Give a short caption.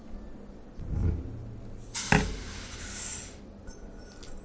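Granulated sugar poured from a small stainless steel cup into a pan.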